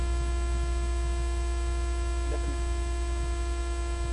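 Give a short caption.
Steady electrical hum: a low mains buzz with a steady tone above it, unchanging throughout.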